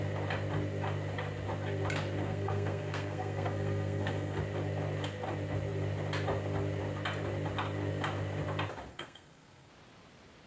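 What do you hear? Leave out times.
Candy Grand'O Vita front-loading washing machine turning its drum during the wash.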